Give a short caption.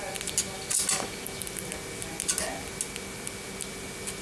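Baby agouti biting and gnawing into a raw apple half.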